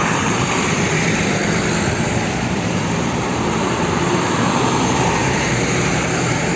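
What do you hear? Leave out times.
Diesel engines of large tour coaches pulling away and driving past one after another, a steady low engine drone.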